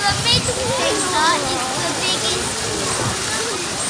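Distant voices of people at the enclosure, with several short, high chirping calls and a faint trickle of running water.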